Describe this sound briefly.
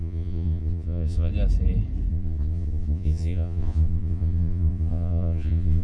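Steady low rumble of a moving car heard from inside its cabin, with a man's voice coming in at intervals.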